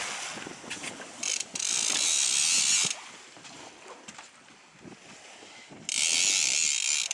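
Fishing reel's ratchet drag buzzing in two bursts, one about a second in lasting under two seconds and a shorter one near the end, as a small shark pulls line off the reel.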